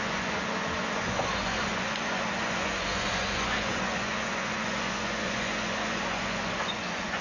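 JCB backhoe loader's diesel engine running steadily under work, with a couple of short knocks from the machine, a sharper one near the end.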